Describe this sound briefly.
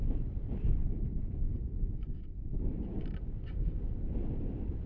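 Airflow buffeting an action camera's microphone in flight under a tandem paraglider: a loud, steady low rumble.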